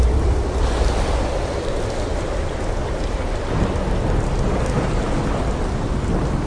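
Thunderstorm: steady rain with deep rumbles of thunder, one rolling in at the start and another near the end.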